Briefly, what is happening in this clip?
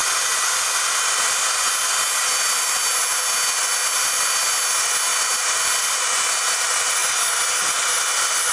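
A few short hisses of threading oil sprayed from an aerosol can, with some handling knocks.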